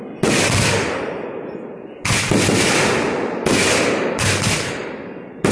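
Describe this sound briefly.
Consumer aerial fireworks bursting overhead: a rapid, uneven string of booms, some coming in quick twos and threes, each trailing off in a long echo.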